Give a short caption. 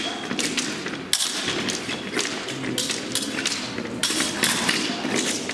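Epee fencers' shoes thumping and tapping on the piste in quick, irregular footwork: steps, stamps and pushes as they close and open distance.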